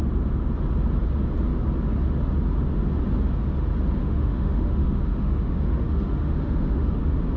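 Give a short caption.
Steady road noise inside a car's cabin while cruising: an even low rumble of tyres and engine, unchanging throughout.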